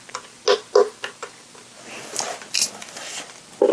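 Two sharp clicks about a quarter second apart, a little under a second in, from switching on the AC output of a Flashfish 560 portable power station, then a faint tick; otherwise near silence.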